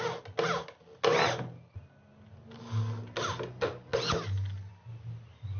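Corded electric drill run in about five short bursts into a wooden frame, its motor pitch sweeping up and down within each burst.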